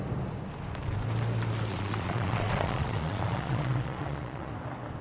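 Toyota Tacoma pickup truck driving on a gravel road: engine hum with tyre noise on the gravel, growing louder about a second in and fading toward the end as the truck moves off.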